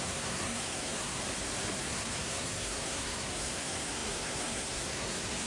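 Steady rush of a nearby waterfall: an even hiss of falling water with no change in level.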